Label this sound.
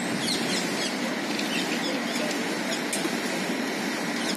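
outdoor ambience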